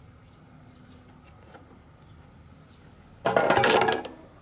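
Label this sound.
insects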